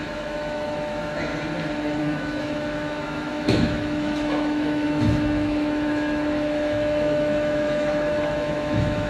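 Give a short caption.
Aerosol filling machine's motor or pump running with a steady hum.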